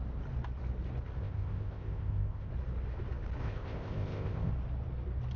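Wind buffeting the microphone: a loud, steady rumble with a hiss over it.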